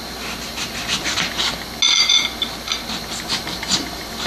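Small kitchen knife cutting peeled red potatoes into bite-size pieces on a wooden cutting board: scattered light taps and scrapes of the blade through the potato onto the board. A louder brief ringing clink comes a little over one and a half seconds in.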